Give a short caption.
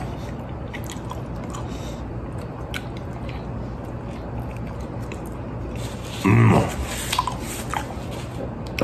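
A man chewing a mouthful of burrito, with soft wet mouth clicks scattered throughout.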